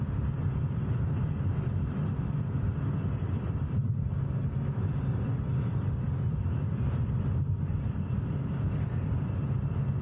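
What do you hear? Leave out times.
Car driving at steady speed: constant engine and road noise with no change in pitch or level.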